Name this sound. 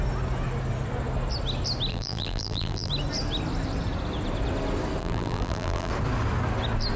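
bird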